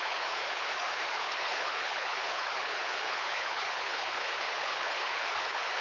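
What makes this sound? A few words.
rain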